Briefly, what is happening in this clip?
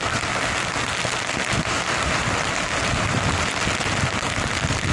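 Hard rain pattering on an umbrella, a dense run of small ticks.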